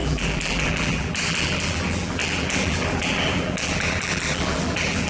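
Chalk tapping and scratching on a blackboard as equation terms are written: an irregular run of sharp taps with short scratchy strokes between them, and a brief high squeak of the chalk right at the start.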